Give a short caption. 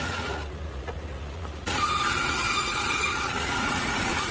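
Workshop power tools one after another.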